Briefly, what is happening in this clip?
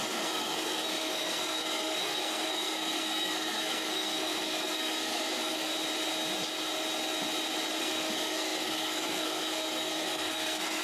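Homemade turbojet engine built around a Volvo TD04HL-13G turbocharger running steadily: a loud rush of air with a high whine.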